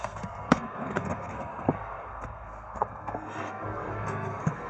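A stiff clear plastic sheet being handled and shifted over car floor carpet, rustling steadily, with several sharp clicks about a second apart.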